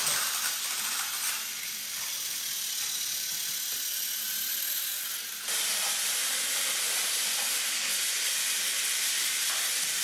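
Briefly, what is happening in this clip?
Battery-powered Plarail toy trains running on plastic track: a steady, high whirring hiss of their small motors and wheels.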